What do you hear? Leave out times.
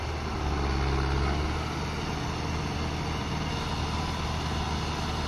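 Mahindra Arjun Novo 605 DI-i 4WD tractor's four-cylinder diesel engine working under load as the tractor drives through deep paddy-field mud. The engine note rises briefly a few times.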